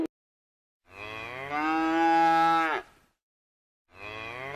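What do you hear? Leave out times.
A wolf's howl held steady.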